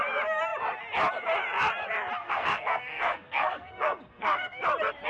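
Many Siberian Huskies in harness barking over one another, with sharp barks several times a second among drawn-out, wavering pitched cries: the excited clamour of sled dogs waiting to run.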